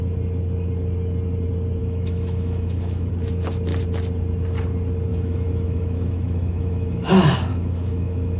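Steady low electrical hum with a few faint clicks, then one short, sharp gasp of breath about seven seconds in.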